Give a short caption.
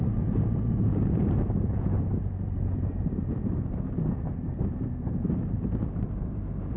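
Motorcycle engine running steadily under way, with wind buffeting the microphone.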